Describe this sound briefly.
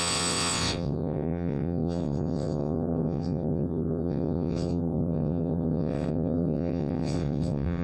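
A drill turns the bolt of a homemade rivet-nut setting tool, pulling the rivet nut tight so that it collapses into the steel bracket.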